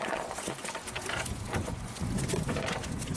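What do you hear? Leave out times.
Wind buffeting the microphone, a rough low rumble that rises and falls, with scattered sharp ticks and rustles throughout.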